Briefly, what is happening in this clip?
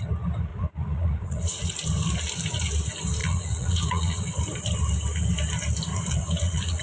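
Sliced shallots frying in hot oil in a wok.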